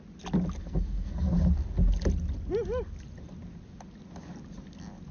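Knocks and clatter of gear being handled on a sit-on-top fishing kayak, with a loud low rumble between about a half and two and a half seconds in. A short two-part squeak follows about two and a half seconds in, then a few faint ticks.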